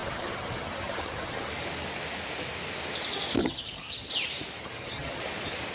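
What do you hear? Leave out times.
Rocks being set onto a dry-stacked stone wall.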